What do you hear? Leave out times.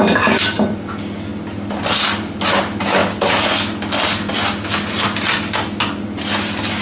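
Coarse baked salt crust being scraped and pushed off fish on a metal baking tray with a utensil: an irregular run of short crunchy scrapes and clicks.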